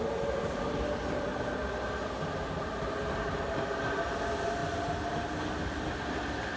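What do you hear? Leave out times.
Tobu 100 series Spacia electric limited-express train pulling away, the wheels running on the track under a whine that rises slowly in pitch as it gathers speed.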